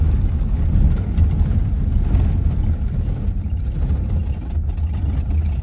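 Steady low rumble of engine and road noise inside a moving vehicle driving at speed.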